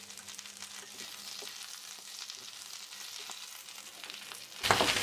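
Fresh spinach leaves sizzling in a spoonful of olive oil in a non-stick frying pan, turned over with a wooden spoon that scrapes lightly now and then. About five seconds in, the sizzle jumps suddenly much louder.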